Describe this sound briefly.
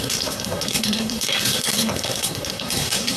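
Mustard seeds crackling in hot oil with cumin seeds, cloves and a cinnamon stick in a frying pan: a frying sizzle with many small irregular pops. The crackling of the mustard seeds is the cue that the tempering (baghaar) is ready.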